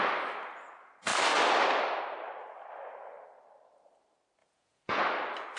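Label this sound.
rifle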